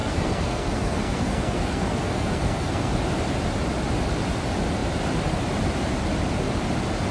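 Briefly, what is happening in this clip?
Floodwater pouring through open dam spillway gates and churning below them in a flood release: a steady, low roar of rushing water.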